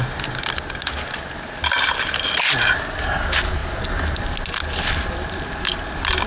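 Mud crab shell cracking and crunching as it is broken apart by hand over a metal pan, a run of irregular sharp cracks, the loudest about two seconds in.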